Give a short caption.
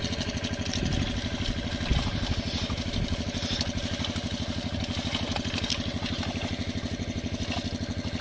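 A small engine running steadily with a fast, even beat, joined by faint scattered voices.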